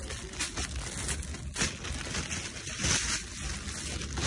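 Rustling and crinkling noise from a hand-held phone being moved and rubbed, with scattered clicks and a low rumble.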